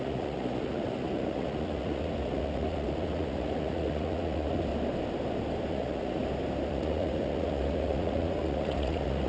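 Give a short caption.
A mountain stream rushing steadily over rocks and riffles.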